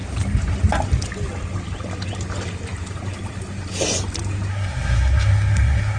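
Wet mud and live fish being handled in a woven bamboo basket: soft wet trickling and squelching with small clicks, and one sharp click about a second in. A low steady rumble runs underneath, louder in the second half.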